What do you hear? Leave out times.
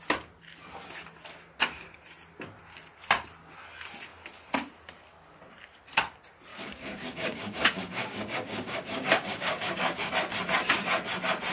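Hand plastering with cement mortar.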